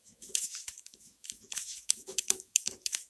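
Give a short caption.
Pen writing on a sheet of paper.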